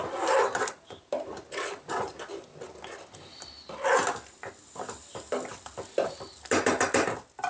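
A metal spoon stirring polenta in a small metal cooking pot, with rasping scrapes against the pot's bottom and sides. Near the end, a quick run of sharp metallic clatters as the metal lid is set back on the pot.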